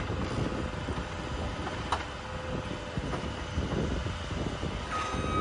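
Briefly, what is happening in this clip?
Heavy equipment diesel engine running steadily.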